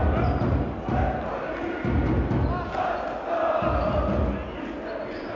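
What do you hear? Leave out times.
Volleyball being struck during a rally, sharp hits echoing in a large indoor sports hall, under a voice talking and the murmur of the crowd.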